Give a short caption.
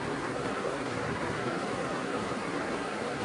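Swollen, muddy floodwater rushing steadily, churning in white-water over a submerged crossing as the river runs in spate.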